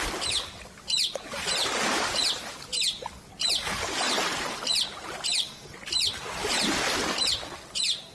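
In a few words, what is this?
paddle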